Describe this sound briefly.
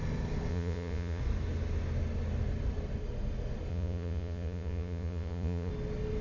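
Porsche sports car cruising at steady highway speed, heard from inside the cabin: a steady low engine drone mixed with tyre and road noise.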